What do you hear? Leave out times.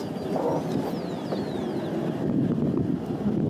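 Vehicle driving along a rough dirt road: a steady rumble of engine and tyres with some wind on the microphone.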